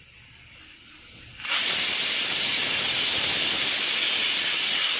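Pressure cooker whistle going off: a loud, steady hiss of steam jetting out under the lifted weight. It starts about two seconds in and lasts nearly four seconds, a sign that the rice inside has come up to pressure; the rice is being timed by counting these whistles.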